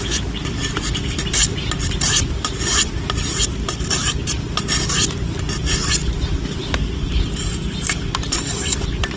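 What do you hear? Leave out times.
Cleaver blade shaving a thin bamboo stick: a run of quick, irregular scraping strokes over a low steady rumble.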